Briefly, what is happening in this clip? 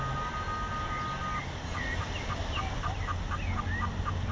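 Strong wind tossing tree foliage and buffeting the microphone with a steady low rumble.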